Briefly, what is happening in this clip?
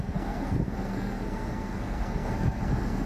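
A narrowboat's engine running steadily at a constant speed, a low even throb with no change in pace.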